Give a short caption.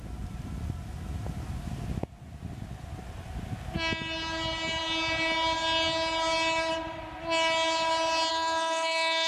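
Indian Railways WAP-7 electric locomotive's horn.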